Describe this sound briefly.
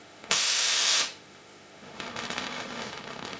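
Homemade Class-E solid-state Tesla coil running a 4 MHz continuous-wave plasma flame, heard as a steady electrical hum with a row of overtones.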